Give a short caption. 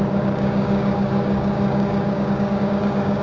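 DJI Phantom 2 quadcopter's four electric motors and propellers buzzing steadily in flight, picked up close by the camera mounted on the drone.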